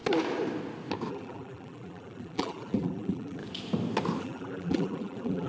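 Tennis ball being hit back and forth on a grass court: five sharp pops of racquet strikes and bounces, spaced about a second apart, over a low crowd hush.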